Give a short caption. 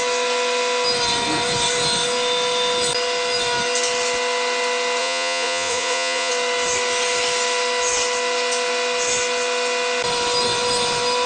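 A power tool or workshop machine running steadily.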